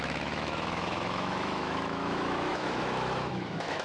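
A small engine running loud and close, starting abruptly, its pitch swelling and easing back, then dropping off about three and a half seconds in.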